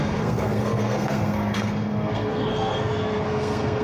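Street traffic: a motor vehicle's engine running steadily, with a higher steady tone taking over about halfway and a couple of light clicks.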